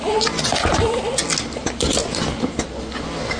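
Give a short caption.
A baby babbling and giggling in short bursts, over sharp clicks and rustles from camera packaging being handled.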